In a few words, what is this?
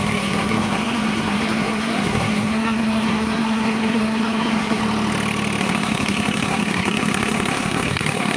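engine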